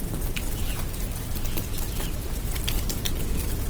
Vebron, France - Endless rain
Rain doesn't stop. I wait in a refuge, as it's lenghty, it's cold and I am soaked.